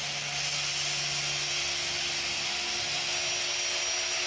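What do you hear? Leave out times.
Handheld power drill running continuously, boring into a pipe as in hot tapping. The whine holds a steady pitch while a lower hum comes and goes as the load on the bit changes.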